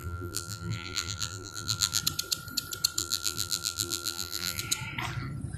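A rapid, even run of sharp clicks, about eight a second, lasting about four seconds over a faint steady high whine.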